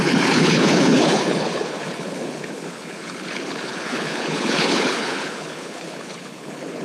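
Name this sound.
waves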